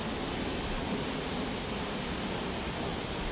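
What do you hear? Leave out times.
Steady rushing of a waterfall and the rocky stream below it: a continuous, even wash of water noise.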